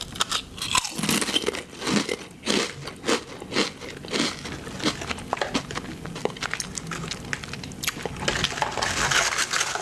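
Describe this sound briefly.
Close-miked biting and chewing of crunchy ridged potato chips: dense, crackling crunches.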